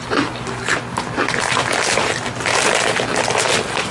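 Plastic potato chip bag crinkling and rustling as it is handled, in irregular bursts that are busiest in the middle.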